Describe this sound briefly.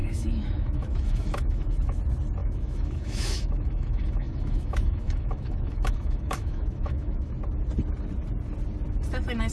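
A truck rolling slowly over a gravel road, heard from inside the cab: a steady low rumble of engine and tyres, with scattered clicks and creaks.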